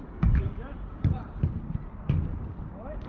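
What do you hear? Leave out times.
Footballers shouting and calling to one another during a game on an artificial-turf pitch, with sharp thuds of the ball being kicked scattered throughout.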